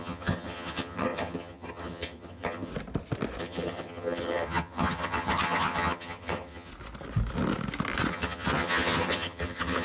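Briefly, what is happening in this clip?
Cardboard phone packaging handled and opened: scattered taps and clicks as boxes are gripped and slid apart, with rustling and tearing of the packaging.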